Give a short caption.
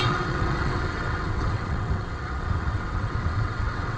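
Motorcycle engine running and wind rumbling on an action camera's microphone while riding on a road.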